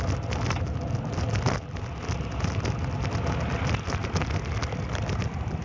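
Wind buffeting the phone's microphone during a ride in an open vehicle: a loud, steady low rumble with small crackles, over vehicle noise.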